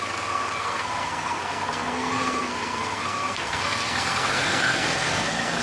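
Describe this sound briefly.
Auto-rickshaw engine running as it pulls away.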